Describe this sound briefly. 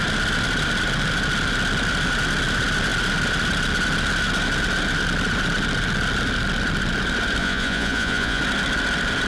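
Indian 101 Scout motorcycle's V-twin side-valve engine running steadily under way, loud and unvarying, with a steady high whine over the engine noise.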